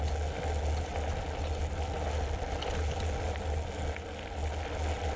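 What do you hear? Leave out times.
Mountain bike rolling steadily along a dirt and gravel track, with tyre noise and wind rumbling on the handlebar camera's microphone.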